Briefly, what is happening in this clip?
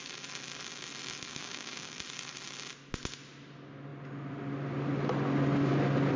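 Wire-feed welding arc running steadily with scattered small pops as the first bead of a shaft buildup is laid on a mild steel shaft.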